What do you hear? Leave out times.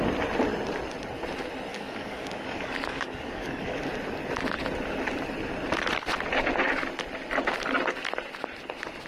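Mountain bike tyres rolling over loose gravel and stones on a dirt track.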